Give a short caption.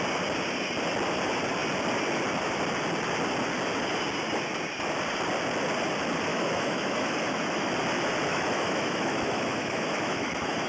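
Dense, continuous hissing of many hand-thrown ground rockets (coets) spraying sparks at once.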